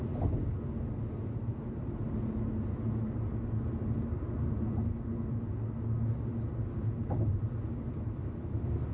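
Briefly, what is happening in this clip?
Car driving at freeway speed, heard from inside the cabin: a steady low rumble of tyre and road noise.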